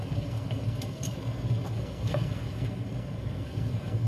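Pork belly in sauce simmering and sizzling in a frying pan, with a few light clinks and scrapes as shrimp paste is spooned in and stirred with a wooden spatula, over a steady low hum.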